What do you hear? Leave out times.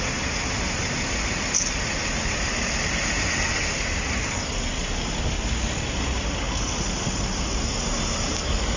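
Steady road-traffic noise, a continuous low rumble of passing cars with no single vehicle standing out.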